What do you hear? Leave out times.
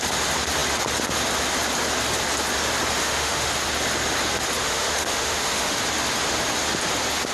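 Steady rush of water with scattered small drips and taps.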